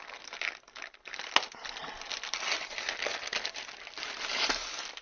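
Clear plastic sleeve crinkling and rustling as a rolled canvas is worked out of it by hand, with one sharper click a little under one and a half seconds in.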